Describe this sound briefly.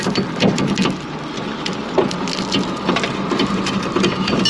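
Logosol bandsaw mill running through a log while its PreCutter debarker head scrapes ahead of the blade, crunching through bark and stones pressed into the log.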